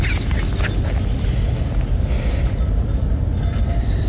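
Low, steady rumble of wind buffeting a phone's microphone outdoors, with light handling noise and a brief click just after the start.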